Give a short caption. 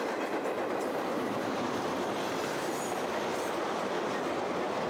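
Intermodal freight train's trailer-carrying flatcars rolling past: a steady rumble of steel wheels on rail with a rhythmic clickety-clack as the wheels cross rail joints.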